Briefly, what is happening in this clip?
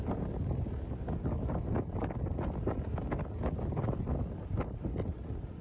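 Wind buffeting the microphone of a camera riding on top of a moving vehicle: a loud, steady low rumble with constant gusty flutter, over the vehicle's road noise.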